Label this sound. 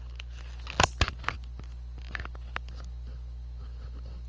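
hum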